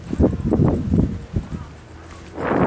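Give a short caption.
People's voices in short bursts of talk.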